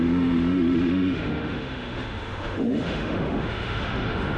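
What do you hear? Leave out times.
Dirt bike engine being ridden hard off-road, its pitch rising and falling over and over with the throttle.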